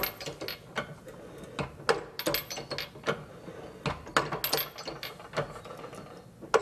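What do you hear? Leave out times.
Keyway broach being pushed through a metal bore on a ratcheting arbor press, each tooth shaving off a tiny chip: a run of sharp, irregular clicks and snaps, many coming in quick clusters.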